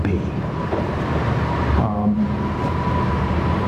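Occasional speech from a voice, with a steady rushing background noise and a faint steady high tone beneath it.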